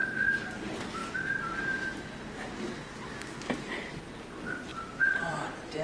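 A person whistling idly: short phrases of a few high, steady notes that step between two pitches, with pauses between them. A couple of light knocks sound partway through and near the end.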